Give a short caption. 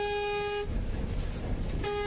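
A vehicle horn honking in a series of blasts on one steady pitch.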